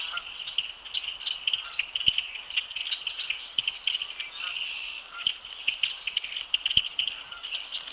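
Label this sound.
blackbird flock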